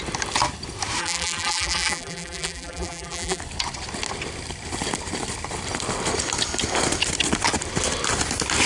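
Hoofbeats of a ridden American Quarter Horse mare moving over arena dirt, heard as irregular sharp clicks and thuds.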